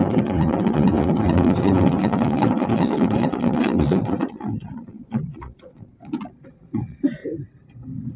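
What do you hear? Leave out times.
Small single-cylinder diesel engine being hand-cranked with a starting handle.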